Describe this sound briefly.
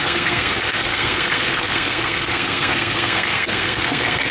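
Meat frying in hot oil in a pan: a steady sizzle with scattered crackles and pops.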